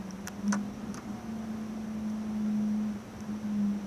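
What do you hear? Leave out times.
A steady low hum on a single tone, swelling and dipping slightly in loudness.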